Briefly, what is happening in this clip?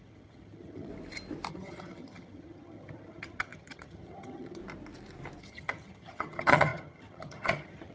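Scattered clicks and knocks of plastic parts being handled.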